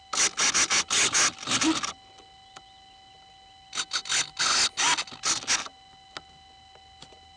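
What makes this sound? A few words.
handling noise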